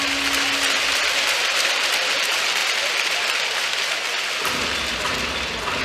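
Arena crowd applauding steadily, a dense even clatter of many hands, with a lower rumble of crowd noise joining near the end.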